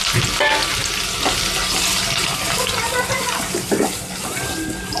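Sliced onions sizzling in mustard oil heated to smoking point in a steel pot. A metal spatula stirs them, knocking and scraping against the pot a few times. The sizzle gradually eases.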